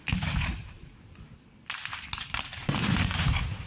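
Fireworks shells bursting in the sky. A boom comes about a third of a second in and dies away in a rumble, then a quick run of sharp pops around two seconds. A louder boom with a rumbling tail follows just before the three-second mark.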